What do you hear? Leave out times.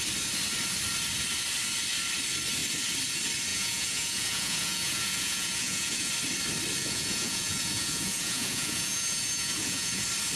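Coal hopper cars of a freight train rolling steadily past: wheels rumbling and clattering over the rails, with a steady high-pitched wheel squeal above them.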